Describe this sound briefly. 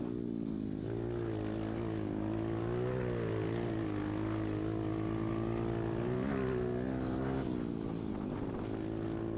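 Pit bike engine running hard under riding, its pitch climbing and dropping again and again with the throttle.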